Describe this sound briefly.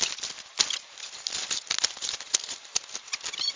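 Dry leaves, twigs and loose soil rustling and crackling as the ground is dug into by hand and with a stick, full of quick snaps and clicks.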